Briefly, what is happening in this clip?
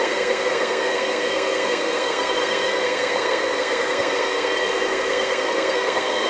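Helicopter turbine engine and rotors running steadily in a low hover: an unchanging whine made of several constant tones over a steady rushing noise.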